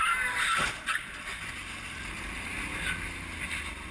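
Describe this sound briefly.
Motorcycle engine and wind rumble heard through a helmet camera while riding.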